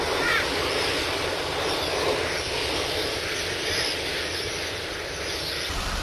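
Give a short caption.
Sea surf and waves rushing steadily, the ambience changing character a few times.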